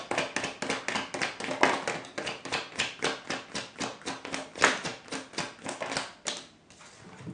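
Tarot deck being shuffled by hand: a fast, even run of card clicks that stops about a second before the end.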